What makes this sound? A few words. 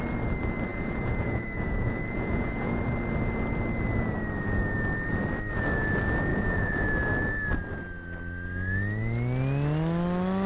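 model aircraft motor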